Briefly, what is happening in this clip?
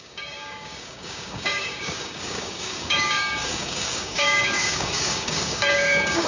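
Narrow-gauge steam locomotive No. 12 passing.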